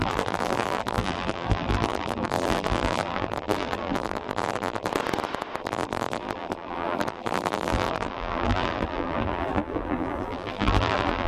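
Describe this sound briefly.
Aerial firework shells launching and bursting in rapid succession, their bangs overlapping into an almost continuous barrage.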